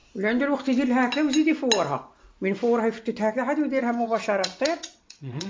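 A metal spoon scraping and clinking against a ceramic plate as small dry pasta is stirred with oil, with a person talking loudly over it for most of the time.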